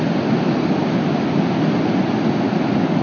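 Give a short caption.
Ocean surf heard as a steady, unbroken roar, with no single wave crash standing out.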